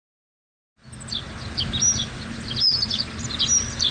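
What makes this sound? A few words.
birds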